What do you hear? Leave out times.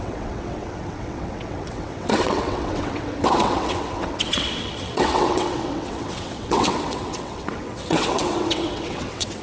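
Tennis ball being struck by rackets and bouncing on a hard court during a serve and baseline rally.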